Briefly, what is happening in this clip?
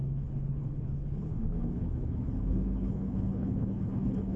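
A Scania OmniCity city bus's engine running as the bus drives, heard from inside the cabin.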